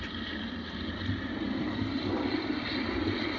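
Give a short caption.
O gauge model Class 52 diesel-hydraulic locomotive running along garden railway track, giving a high, wavering whine of several tones that rises and falls with its speed.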